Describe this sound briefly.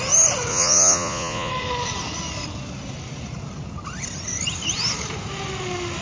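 Electric RC truck's motor whining, its pitch sweeping up and down again and again as the truck speeds up and slows.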